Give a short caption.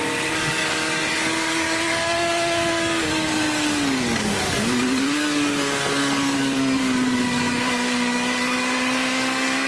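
Yamaha YZF-R6 600 cc inline-four engine at high revs on a track lap, recorded on board with wind noise.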